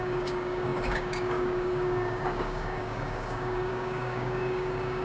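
Ursus C-392 tractor's diesel engine running steadily under load while pulling a five-furrow plough, a constant drone with a few short clicks about a second in.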